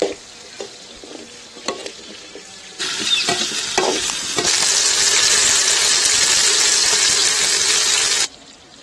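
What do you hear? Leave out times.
Small onions, red chillies and garlic sizzling as they fry in hot oil in a metal pan. The loud sizzle stops and starts abruptly several times. Sharp knocks and scrapes of a metal ladle against the pan come between the loud stretches.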